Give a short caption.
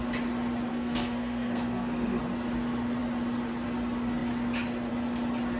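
Steady electrical hum at one constant pitch over a hiss, with a few faint clicks.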